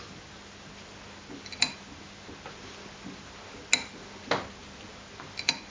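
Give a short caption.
Hand tap being turned with a bar tap wrench to cut threads in a steel cross slide.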